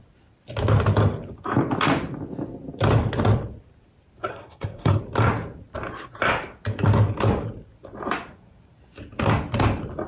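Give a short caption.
Steel-cased .380 ACP cartridges being handled and set down one at a time into a plastic cartridge tray and onto a wooden tabletop.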